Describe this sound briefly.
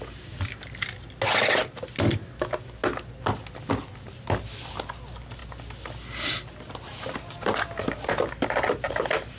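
Card-box packaging being handled on a table: wrapping crinkling and tearing in a few short stretches, with scattered light knocks and clacks as boxes are moved and set down.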